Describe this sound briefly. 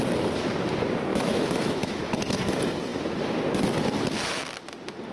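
Fireworks display: a dense, continuous barrage of bursting aerial shells and crackling stars.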